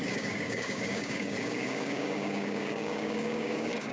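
Loud car engine running steadily.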